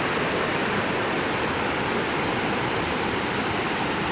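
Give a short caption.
Steady rush of a shallow river running over rocks, an even hiss with no breaks.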